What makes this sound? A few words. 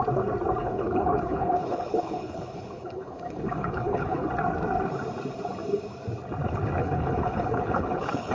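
water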